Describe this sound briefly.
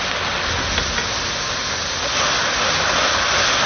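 Cold milk hitting hot caramelised sugar in a pan.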